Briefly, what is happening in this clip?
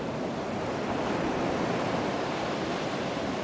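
Surf breaking and washing up a sandy beach.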